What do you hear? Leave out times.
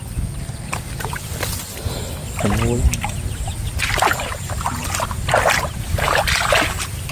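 Water splashing and sloshing in short splashes at irregular intervals, as hands or legs move through the shallow water of a flooded rice field, over a low steady rumble.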